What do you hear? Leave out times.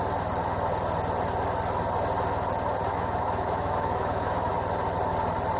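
Indesit front-loading washing machine running its final spin and drain: an even mechanical hum with a steady whine, holding at one level throughout.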